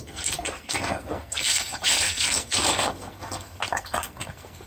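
Liquid sloshing and swishing in irregular strokes as hands press and move a wax-coated batik cloth about in a tank.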